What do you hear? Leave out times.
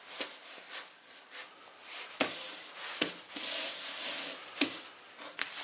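A sheet of suede leather handled and smoothed flat over a wooden block with bare hands: soft rustling and rubbing, with a few sharp light knocks against the wood.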